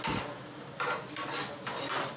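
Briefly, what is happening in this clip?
A spoon stirring cashews frying in ghee in a non-stick pan, clicking and scraping against the pan in quick, irregular strokes.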